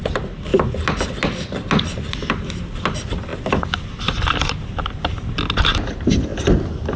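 Irregular clicks and rubbing from hands handling a roof rack's vacuum suction-cup mount, with its plastic pump plunger on the car roof.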